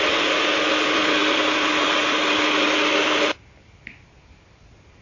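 Geepas electric hand mixer running steadily, its beaters whisking egg whites in a plastic bowl. The motor hum stops suddenly about three and a half seconds in.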